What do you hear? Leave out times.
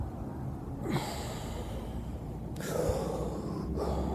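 A man breathing forcefully in a steady rhythm during a breathwork exercise.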